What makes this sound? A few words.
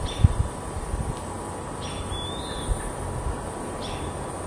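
bird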